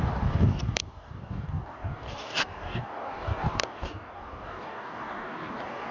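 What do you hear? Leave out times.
Strong wind blowing in gusts.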